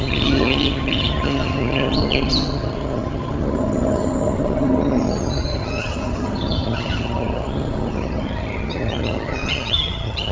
Brussels, Parc Duden, a dead bird near the water.
En promenade au Parc Duden à Bruxelles, jai vu un trou deau et une charogne pourrissante, un oiseau vraisemblablement.
Forest, Belgium, 16 June 2008